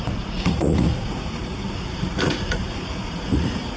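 A few knocks and clatters as bar clamps and a plywood block are handled, the loudest about a second in and a smaller one about two and a half seconds in, over a steady low hum.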